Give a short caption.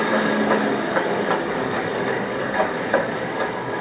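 A train going by on the track.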